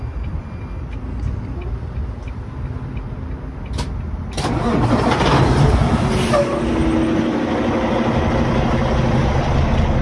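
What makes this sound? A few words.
truck engine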